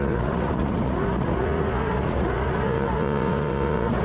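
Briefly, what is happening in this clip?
Desert race truck's engine running hard under full throttle. The revs repeatedly drop and climb again as the driver lifts and shifts between gears, over a steady rumble of the chassis and tyres on dirt.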